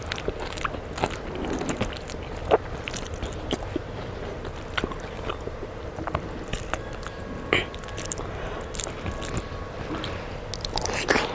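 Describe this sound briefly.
Close-miked eating.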